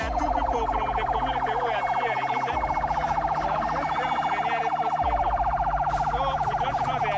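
An emergency vehicle siren sounding continuously with a fast, pulsing warble.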